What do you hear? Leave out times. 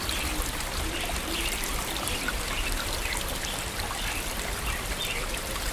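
A small stream trickling and babbling, faint and steady, with many small splashy gurgles.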